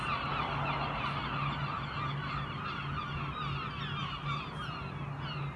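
A big flock of gulls calling all at once in a dense, squabbling chorus of short, falling cries. The filmer believes crows got in among them and the gulls ganged up to drive them off. A steady low hum runs underneath.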